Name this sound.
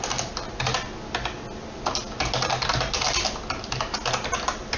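keyboard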